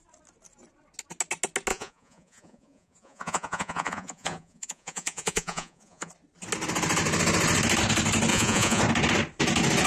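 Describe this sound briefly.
Claw hammer tapping nails into pine battens in four quick runs of blows.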